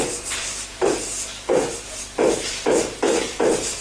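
Handwriting on a board: about seven short, faint scratchy strokes as a word is written out.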